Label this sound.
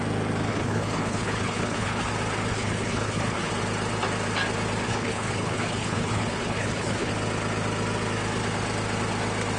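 tractor engine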